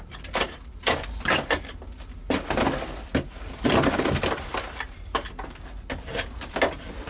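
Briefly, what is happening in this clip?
Rock being chipped and scraped away by hand from a fire-weakened cave wall: irregular sharp knocks and scrapes, with crumbling and the rattle of broken rock falling.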